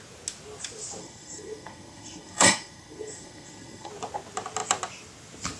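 Hands handling a plastic LEGO spaceship model: faint clicks and taps of fingers on the bricks, with one sharp click about two and a half seconds in, a quick run of small clicks around five seconds and another knock shortly before the end.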